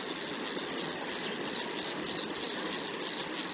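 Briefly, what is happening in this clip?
Steady hiss of river water pouring through a hatch into the pool.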